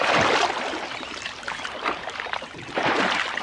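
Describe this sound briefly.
Muddy water sloshing and splashing as crocodiles thrash and churn in a shallow pool, swelling in about four louder surges.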